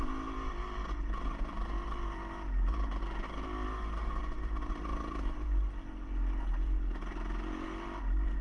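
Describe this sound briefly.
A motor vehicle's engine running under varying throttle, its pitch rising and falling, over a steady low rumble.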